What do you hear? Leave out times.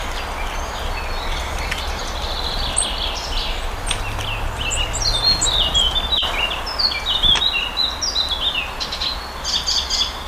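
Small songbirds calling in quick runs of high chirped notes, in bouts separated by short lulls, over a steady low hum.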